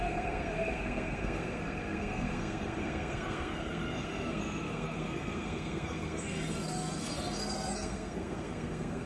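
Hyderabad Metro electric train running, its motor whine falling slowly in pitch as it slows, over steady wheel and rail noise. A brief high squeal comes about six and a half seconds in.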